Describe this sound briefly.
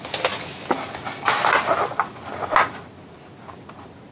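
Hands handling a dog collar and a cloth tape measure on a paper-covered table: scattered rustles and small clicks at irregular moments.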